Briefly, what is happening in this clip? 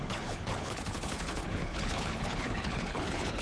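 Rapid, continuous gunfire in a film action-scene soundtrack, many shots packed close together without a break.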